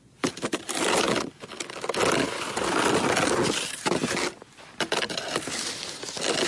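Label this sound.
snow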